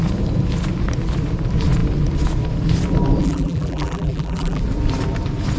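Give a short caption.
A walker's footsteps on an earth woodland path, with low wind noise on the microphone.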